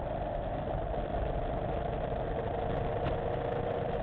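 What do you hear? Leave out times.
Motorcycle engine running steadily while riding, heard from the bike itself; its note shifts a few times as the speed changes.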